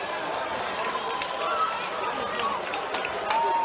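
Basketball arena crowd chatter with players running on the hardwood court: a scatter of sharp footfalls and ball bounces as the ball is brought upcourt.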